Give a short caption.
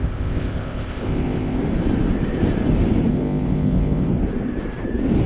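Airflow buffeting the camera microphone during a tandem paraglider flight.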